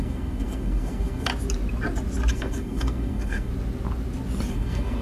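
Dry cotton swab rubbing along the metal guide rails of a Tandon TM50-1 floppy drive's head carriage: faint, irregular scratching and small clicks over a low steady hum.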